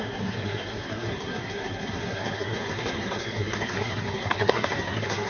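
A steady, loud, buzzing mechanical drone with a rapid rattle in it, like a small machine running.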